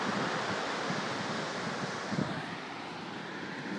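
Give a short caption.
Surf breaking on a beach.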